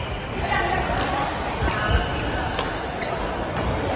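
Badminton rackets striking the shuttlecock in a doubles rally, sharp hits about once a second, in a reverberant sports hall. Voices and play from the surrounding courts run underneath.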